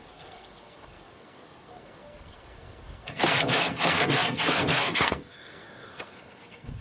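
Handsaw cutting through a round wooden post: a quick run of sawing strokes lasting about two seconds, starting a few seconds in.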